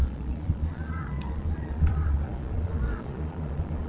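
A bird calling three times, short arched calls about a second apart, over a steady low rumble.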